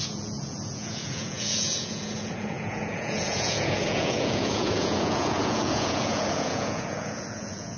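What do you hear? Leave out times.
Compressed air hissing from an air hose at a motorcycle's rear tyre.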